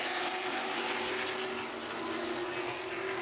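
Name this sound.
race cars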